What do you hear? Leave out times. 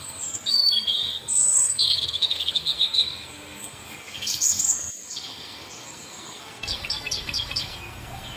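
Little spiderhunters calling: a few scattered high chirps.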